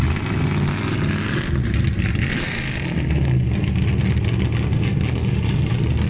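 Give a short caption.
The 7.0-litre LS7 V8 of the HGK F22 Eurofighter, a BMW M2-bodied car, running at low revs as the car creeps along, steady throughout.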